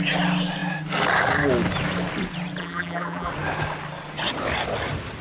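A wounded man groaning and crying out in pain, in several bursts; the loudest, about one and a half seconds in, falls in pitch. Under the cries runs a steady low drone.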